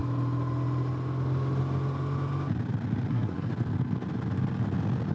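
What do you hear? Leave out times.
Motorcycle engine pulling away.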